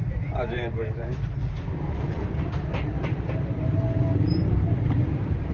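Steady low rumble of background noise, with a voice speaking briefly about half a second in.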